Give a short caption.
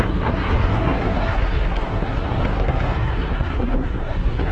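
Motorcycle cruising at about 60 km/h on a wet road: steady wind noise buffeting the microphone over the engine and the tyres on the wet tarmac.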